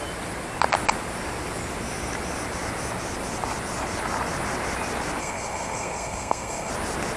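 Three sharp clicks in quick succession about half a second in, then faint insect chirping: a thin high-pitched pulse repeating about five times a second.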